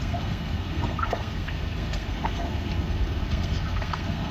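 Light splashing and trickling of water as a live duckling used as bait on a fishing rod is twitched across the surface of a creek to lure snakehead.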